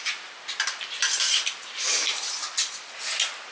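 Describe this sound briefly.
Irregular clinks and scrapes of plates and utensils while rice and egg curry are eaten, with many short, sharp scraping sounds close together.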